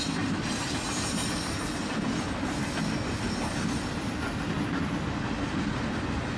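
Double-stack intermodal freight cars of a Norfolk Southern train rolling past: a steady rumble of steel wheels on rail, with scattered clicks as the trucks pass over the track.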